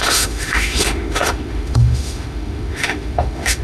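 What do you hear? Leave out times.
Hands handling paper and card: intermittent rustling, sliding and short crinkles and taps as a handmade paper journal's pieces are pressed flat and its pages turned.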